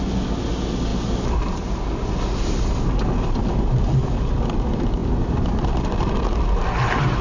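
Road noise inside a moving car's cabin: a steady low rumble of tyres and engine, with brief swishes about two and a half seconds in and again near the end.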